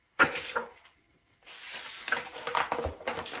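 Pages of a large picture book being handled and turned: a short paper rustle about half a second in, then a longer stretch of rustling and flipping pages that runs until near the end.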